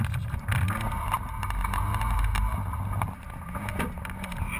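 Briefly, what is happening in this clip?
Honda Civic 1.3's four-cylinder engine heard from inside the cabin, driven hard.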